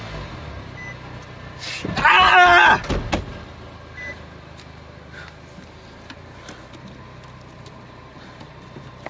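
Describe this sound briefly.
A thud.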